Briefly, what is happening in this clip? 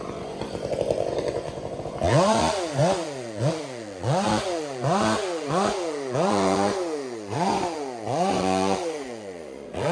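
Chainsaw felling a large redwood: the saw runs under load through the cut.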